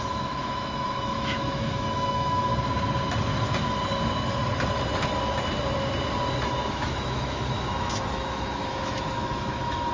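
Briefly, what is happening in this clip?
Class 1600 electric locomotive running slowly on its own while shunting, with a steady high whine over a low rumble of wheels on rail. A few sharp clicks come through as it passes over rail joints.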